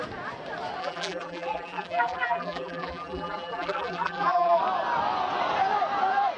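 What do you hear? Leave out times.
A crowd of many high-pitched voices shouting and cheering over one another, loud and continuous, as a football play is run.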